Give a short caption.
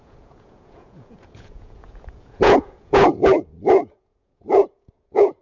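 Bernese Mountain Dog barking at a snake.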